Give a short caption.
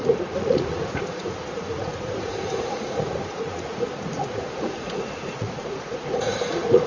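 Scuba diver's breathing through a regulator, heard underwater.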